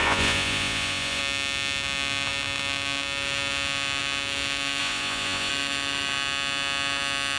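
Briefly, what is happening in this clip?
AC TIG welding arc on an aluminium oil pan, buzzing steadily.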